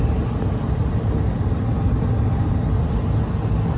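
Steady low rumble of a gas furnace's blower running for the air conditioning, moving air through the supply plenum and ductwork, with a faint steady hum on top.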